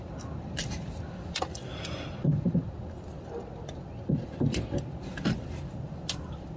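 Wire strippers clicking and snapping as winch contactor leads are cut and their insulation stripped: a handful of short, sharp clicks at irregular intervals, the loudest about two and a half seconds in.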